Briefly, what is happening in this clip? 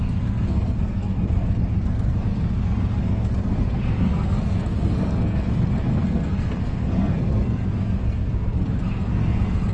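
A boat's engine running steadily at an even, unchanging speed, a constant low hum.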